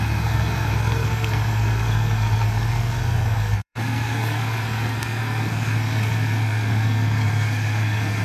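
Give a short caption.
Komatsu crawler bulldozer's diesel engine running steadily under load as it pushes soil, a deep, even drone.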